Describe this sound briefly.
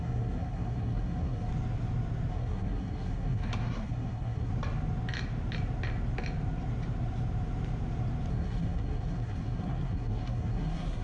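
A steady mechanical hum with a few light clicks and taps.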